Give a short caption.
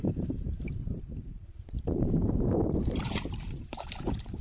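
Hooked mahseer thrashing at the water's surface.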